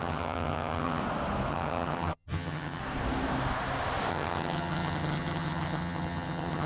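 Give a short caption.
Road traffic on a wet street.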